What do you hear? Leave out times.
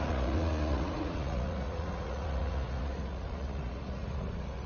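Diesel engine of a Mahindra 595 tractor running under heavy load, hauling a trolley heaped with soil.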